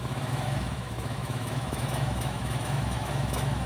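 Suzuki Skywave scooter's single-cylinder four-stroke engine idling steadily on a newly fitted Satria FU-type carburetor. The idle is full and even, without roughness, catching or stalling.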